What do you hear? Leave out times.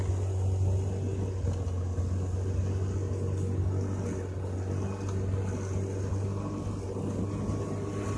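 Snowmobile engine running steadily under way with a strong low drone, having just revved up to pull away.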